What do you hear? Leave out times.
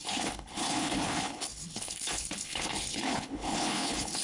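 A hand stirring and scooping freshly oven-roasted skin-on peanuts on a metal baking tray. The nuts rattle and their papery skins crackle in repeated rustling bursts. That dry crackle is the sign that the peanuts are fully roasted.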